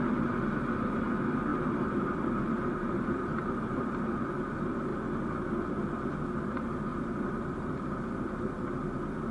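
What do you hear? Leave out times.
Cessna 172's piston engine and propeller running at low power, heard inside the cockpit as a steady drone that slowly gets quieter.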